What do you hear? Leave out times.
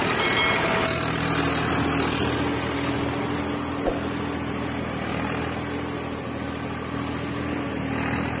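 An engine running at a steady idle, an even low hum that starts suddenly and holds unchanged, with a few light clicks now and then.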